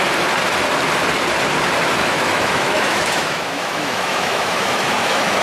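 Steady rushing of a rocky mountain stream, an even water noise that dips slightly about three and a half seconds in.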